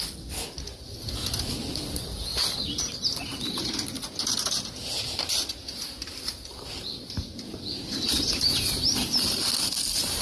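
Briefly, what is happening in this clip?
A long-handled pole pruner working among the branches of a lacquer tree: rustling leaves and twigs, with irregular sharp clicks as the pruner head knocks and snips the shoots.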